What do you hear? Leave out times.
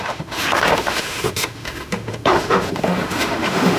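Paper and cardboard packaging being handled: intermittent rustling, crinkling and scraping as a paper receipt folder and a cardboard gift box are moved about.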